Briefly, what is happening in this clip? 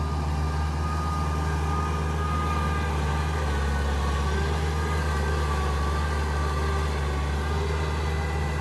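Kubota M6040SU tractor diesel engines running steadily under load as the tractors work through deep paddy mud.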